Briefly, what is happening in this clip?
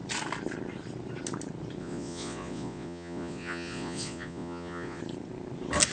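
A domestic cat purring, faint and steady, with scattered soft clicks and rustles.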